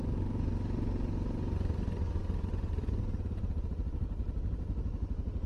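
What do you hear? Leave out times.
Suzuki DR650's single-cylinder engine running as the motorcycle rides down a paved road, over a steady low rumble.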